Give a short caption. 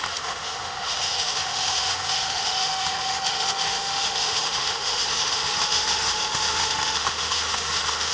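Motorcycle engine running under way.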